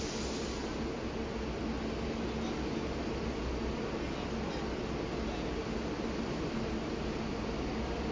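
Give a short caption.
A parked coach bus idling.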